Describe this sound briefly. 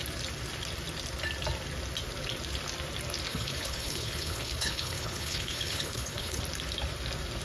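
Sweet potato leaf, tofu and egg fritters frying in shallow oil in a pan.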